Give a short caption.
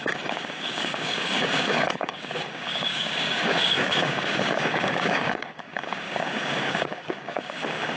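Skis sliding and carving on snow, a continuous scraping hiss.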